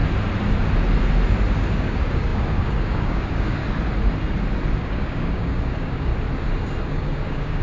台北市中山區松江里 - In the Street
Environmental sounds, Walking In the Street, Motorcycle sound, Traffic Sound, Binaural recordings, Zoom H4n+ Soundman OKM II
Taipei City, Taiwan